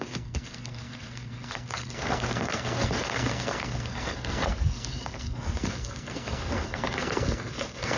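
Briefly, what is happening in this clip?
USPS Priority Mail envelope and padded yellow mailers crinkling and rustling as they are handled and the mailers are pulled out of the envelope, in irregular bursts of louder crackle.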